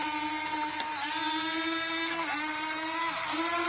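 Electric gear motors of a Huina RC excavator whining steadily as its controls are worked. The pitch dips and steps several times, about once a second, as the levers are switched.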